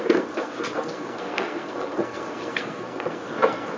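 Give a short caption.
St. Bernard eating dry kibble from a bowl: a long run of irregular crunches and clicks as it chews and its muzzle works the pellets in the bowl.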